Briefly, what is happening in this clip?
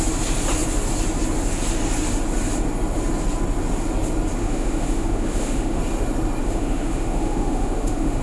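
Cabin noise of a city route bus on the move: engine and road noise running steadily.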